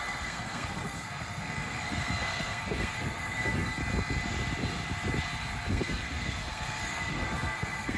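Case IH 8250 Axial-Flow combine on tracks running under load while harvesting corn: a steady, dense drone of engine and threshing machinery with a thin steady high whine.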